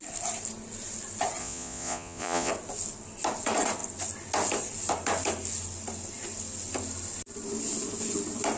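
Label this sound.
spatula stirring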